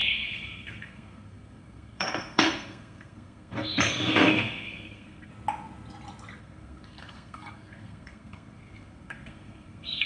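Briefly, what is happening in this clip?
A metal ladle dipping into a glass bowl of milk-and-yogurt mixture and pouring it into small glass jars.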